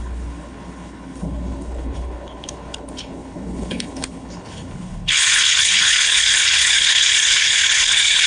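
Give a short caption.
Plastic Lego bricks and parts clicking as they are fitted together.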